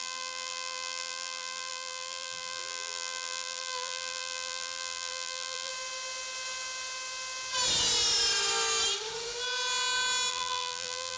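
High-speed router motor of a uPVC slot-milling machine running with a steady high whine. About seven seconds in, the cutter bites into the uPVC profile for about a second and a half, louder and rougher with the pitch dipping under load, then cuts again more lightly for another second or so. Near the end the motor is switched off and its whine slides down as it spins down.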